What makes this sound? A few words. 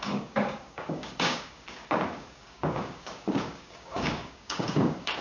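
handling noise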